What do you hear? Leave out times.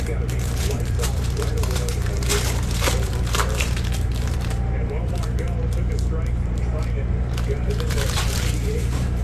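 Clear plastic wrapper of a trading-card pack being torn open and crumpled, crinkling in several bunches, with a few sharp ticks as the cards are handled. A steady low hum runs underneath.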